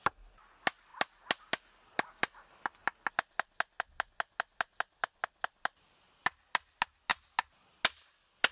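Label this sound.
stone tapping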